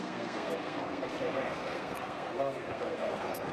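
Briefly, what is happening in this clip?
Westland Wasp HAS1 helicopter flying a display, its turboshaft engine and rotor running steadily overhead.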